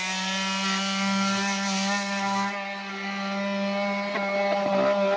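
Rockwell Sonicrafter F30 oscillating multi-tool running at speed, a steady buzzing hum, as its blade is worked under a stuck, water-damaged floorboard; a few scraping clicks near the end.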